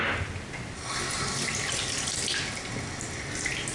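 Bathroom tap water running into a sink: a sudden loud gush at the start as it opens, then steady running and splashing.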